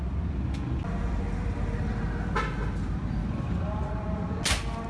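A single sharp shot from an Artemis SR1250W gas-piston air rifle, about four and a half seconds in, over a steady low background rumble.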